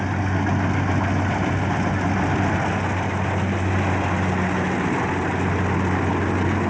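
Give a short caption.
Kubota DC-70 rice combine harvester running as it cuts and threshes, a steady diesel engine drone with mechanical clatter that grows louder as the machine comes up close.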